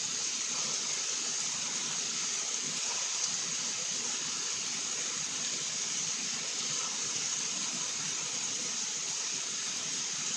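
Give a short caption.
Steady rain falling at night, an even hiss with no thunder.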